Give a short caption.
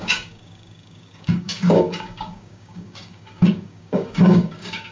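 Irregular clunks and clatters of hands and fittings knocking against a ceramic toilet cistern while it is worked on and bolted down, about half a dozen separate knocks with short ringing.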